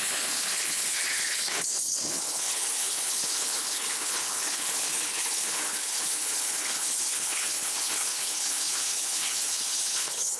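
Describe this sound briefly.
Plasma cutter's arc hissing steadily as the torch cuts thin steel plate, running on the machine's built-in compressor air. The hiss drops out briefly a few times.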